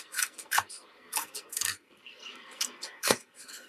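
Small yellow-handled Cutter Bee craft scissors snipping a sticker sheet, trimming the excess close to the sticker's edge: several faint, short snips spread through, the sharpest about three and a quarter seconds in.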